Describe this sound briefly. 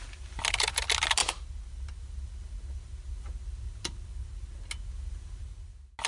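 Steady low drone of the ferry's engines.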